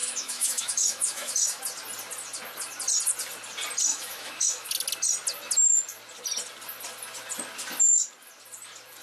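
Sparrows chirping: many short, high chirps in quick succession, with a brief thin whistled note or two, thinning out near the end.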